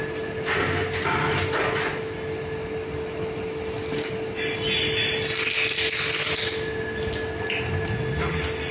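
Scattered light knocks and scrapes on a tiled floor from a small monkey scampering about, with a sharp knock about a second in and a run of rustling scrapes past the middle, over a steady faint hum.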